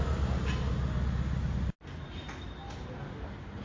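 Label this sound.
traffic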